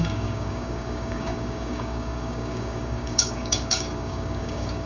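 Eating sounds from someone biting into a folded slice of pizza and handling the plate: a sharp click at the start, then three light clicks in quick succession about three and a half seconds in, over a low steady hum.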